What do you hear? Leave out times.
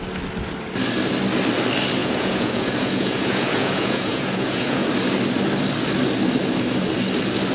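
Turboprop engines of an LC-130 Hercules running: a steady propeller drone with a high turbine whine.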